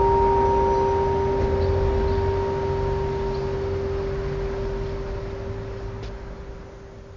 Pl. Léon Blum, Desvres, France - Carillon de Desvres
Desvres (Pas-de-Calais)
Carillon sur la place du Bourg.
Ritournelles automatisées programmées depuis la mairie.